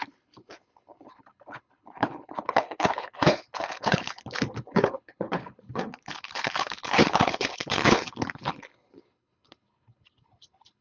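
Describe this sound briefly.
A trading-card box is opened and its silver foil pack wrapper torn and crinkled: dense crackling in two spells.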